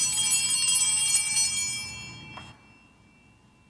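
Altar bells ringing for the elevation of the chalice at the consecration: a bright ringing for about two and a half seconds that then stops, with one tone fading out a moment longer.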